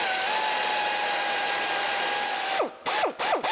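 Pneumatic air ratchet running with a hiss of exhaust air and a steady whine for about three seconds, then four short trigger bursts, each whine falling away quickly, as it spins out cover-plate bolts.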